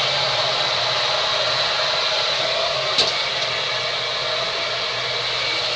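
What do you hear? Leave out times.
Handheld hair dryer blowing steadily as it dries wet curly hair, its rush swelling slightly a couple of times as it is moved about.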